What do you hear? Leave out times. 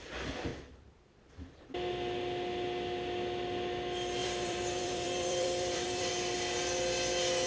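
A sheet of plywood knocked and slid onto a table saw.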